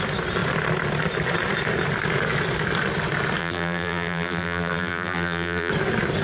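Steam locomotive hauling a train of coaches at low speed, running tender first: a steady train noise with faint, irregularly repeated beats through it.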